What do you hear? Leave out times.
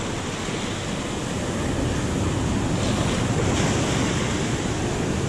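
Ocean surf breaking and washing around shoreline rocks: a steady rushing wash that swells and ebbs with the waves, with wind buffeting the microphone.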